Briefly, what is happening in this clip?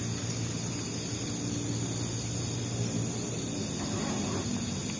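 Steady, high-pitched night insect chorus.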